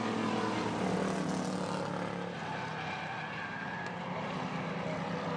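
Engines of a pack of short-track stock cars racing by under power, several overlapping engine notes rising and falling in pitch, loudest about a second in.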